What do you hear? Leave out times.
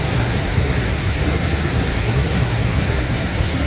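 Wind buffeting the microphone.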